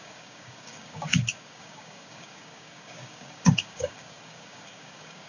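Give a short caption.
Irregular, quiet clicks of a computer mouse and keyboard being worked, about a dozen in all.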